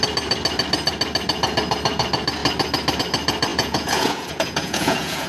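Hydraulic rock breaker on a Cat 320D3 excavator hammering hard black rock in rapid, even blows over the excavator's diesel engine running. The hammering eases off about four seconds in.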